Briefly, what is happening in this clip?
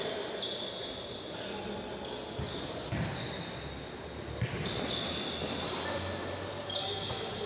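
A futsal match in an echoing sports hall: the ball is kicked and bounces on the court with several sharp knocks.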